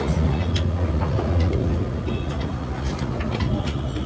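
Scattered light clicks and small taps of wires and small parts being handled against the metal chassis of an opened car cassette stereo, over a faint low hum.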